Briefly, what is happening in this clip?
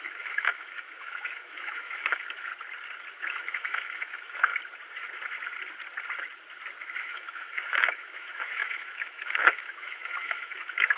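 Paddle strokes of a racing kayak.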